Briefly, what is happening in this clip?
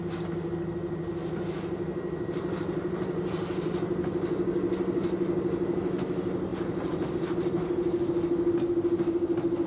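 SM42 diesel-electric shunting locomotive's engine running with a steady drone, growing louder as it approaches and passes hauling tank wagons.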